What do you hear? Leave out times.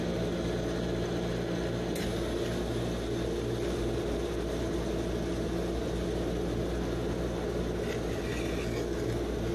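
Steady hum of a rolled-ice-cream cold plate's refrigeration machinery, with faint scraping as a spatula pushes the frozen ice cream into rolls.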